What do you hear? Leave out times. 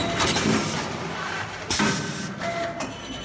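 Disposable polyethylene glove making machine running.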